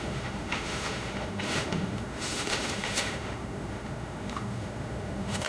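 A crunching bite into a crisp apple near the end, followed by a few smaller crunches. Before it, softer rustling and handling noises.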